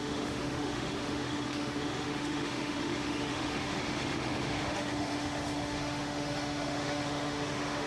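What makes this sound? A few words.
engine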